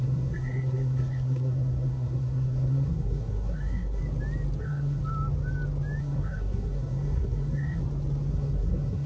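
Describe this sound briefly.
Car cabin noise while driving: a steady low drone of engine and tyres on the road, the hum shifting a couple of times.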